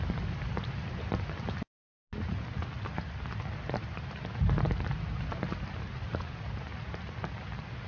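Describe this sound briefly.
Rain pattering steadily.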